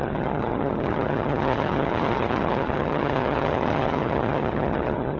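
Onboard a Bolliger & Mabillard stand-up steel roller coaster at speed: a loud, steady rushing roar of wind and the train running on the track, easing slightly near the end.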